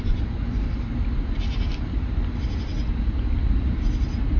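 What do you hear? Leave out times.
Night insects calling.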